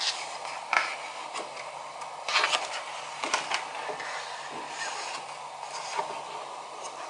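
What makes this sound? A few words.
book pages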